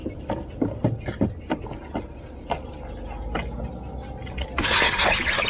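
Light, irregular clicks and knocks from handling a baitcasting rod and reel in a small boat. About four and a half seconds in comes a loud rustle as a sleeve brushes across the camera while the rod is swung to cast.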